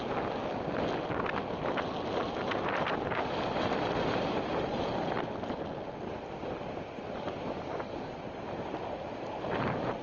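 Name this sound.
wind noise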